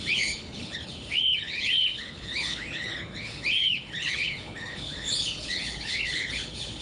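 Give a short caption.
A flock of cockatiels chirping: short high calls that rise and fall, often in quick runs of two or three, over a fainter continuous chatter.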